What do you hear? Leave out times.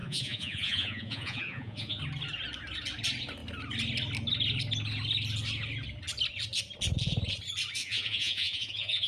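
A flock of budgerigars chattering continuously, a dense mix of warbling chirps and harsher squawks.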